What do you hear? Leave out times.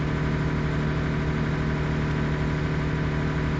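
An engine idling steadily with a low hum.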